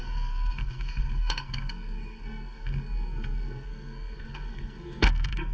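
Tractor engine running as the tractor drives along, with rattles and knocks from the machinery and one sharp, loud clank about five seconds in.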